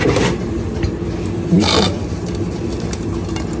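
A sharp knock at the start and a lighter one just after, from kitchenware being handled on the counter, then a brief rustle about two seconds in, over a low steady hum of kitchen room tone.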